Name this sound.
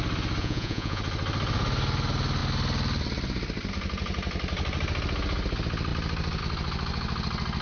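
truck engine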